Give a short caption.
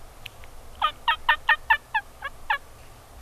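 Merriam's wild turkey gobbling.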